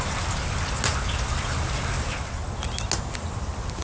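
Sharp clicks of tiny flakes popping off the edge of thin ancient glass under a copper-tipped pressure flaker. Three loud clicks, at the start, about a second in and about three seconds in, with a couple of fainter ticks around the third.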